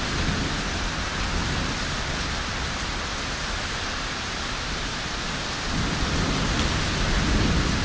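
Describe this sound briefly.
Steady heavy rain, with low rolls of thunder that swell and fade several times.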